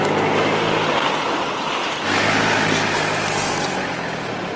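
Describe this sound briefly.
Mercedes-Benz GLC 300d SUV's four-cylinder diesel engine pulling off-road, over tyres crunching on dirt.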